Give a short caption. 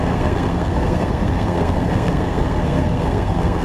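Light aircraft's engine and propeller running steadily in flight, heard from a camera mounted on the wing, with wind rushing over the microphone.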